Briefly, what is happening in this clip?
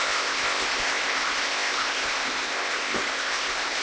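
Heavy rain falling steadily, an even, dense hiss.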